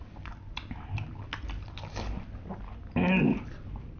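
Pani puri being bitten and chewed: crisp, hollow puris filled with spiced water crack and crunch in the mouth, with scattered sharp crackles. About three seconds in, a man's voice cuts in loudly for under half a second.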